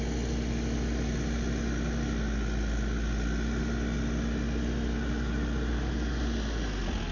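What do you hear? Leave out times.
New Holland B95 backhoe loader's diesel engine running under load as the machine pushes dirt with its front bucket, growing louder as it comes close.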